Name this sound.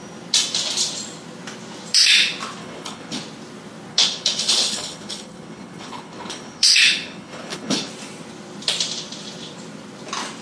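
clicks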